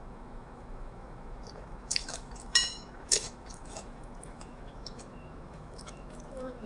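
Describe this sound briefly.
A person eating noodle soup with chopsticks and a porcelain spoon.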